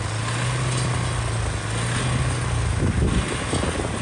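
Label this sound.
snowblower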